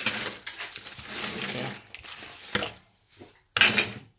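Handling noise from tools and cables being pushed around on a wooden workbench: rustling, then two sharp knocks in the second half, the later one the loudest.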